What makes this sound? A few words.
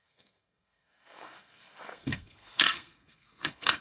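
handling clatter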